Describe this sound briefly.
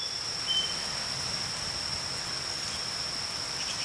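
Forest ambience.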